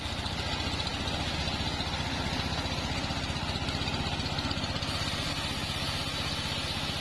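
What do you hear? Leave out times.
Engine-driven mobile band sawmill running steadily, its band blade sawing through sengon wood.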